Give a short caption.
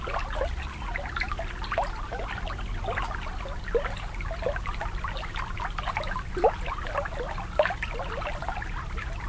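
Shallow water lapping and trickling against the shore: a steady, dense patter of small splashes and drips.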